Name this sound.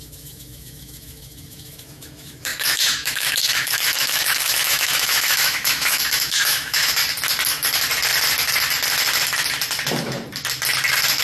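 spray can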